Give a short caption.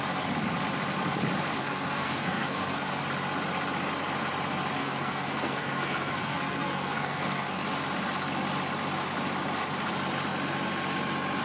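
Compact tractor's diesel engine running at a steady speed as the tractor drives through snow.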